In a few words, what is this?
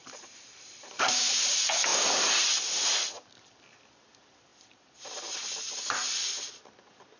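tire rasp tool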